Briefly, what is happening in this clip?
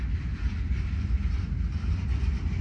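Freight train's loaded container flat wagons rolling past close by: a steady, loud rumble of steel wheels on the rails, with a few faint clicks.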